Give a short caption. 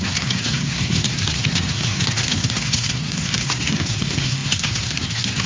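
A fire burning.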